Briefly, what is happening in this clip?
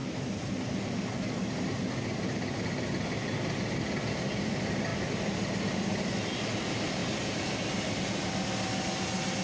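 YDM4 diesel locomotive idling close by, a steady low hum with no chuffing rhythm.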